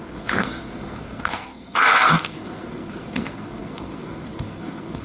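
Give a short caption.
Scattered clicks, taps and rustles of hand tools and wire being handled on a work mat.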